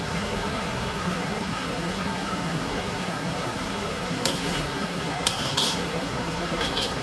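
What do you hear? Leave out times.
Beef fat and water simmering in a steel wok over a steady mechanical drone.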